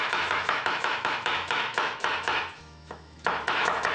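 Kitchen knife rapidly slicing an onion into thin lengthwise strips on a wooden cutting board: a quick, even run of about seven cuts a second, knife striking the board each stroke. It pauses for about half a second roughly three seconds in, then resumes.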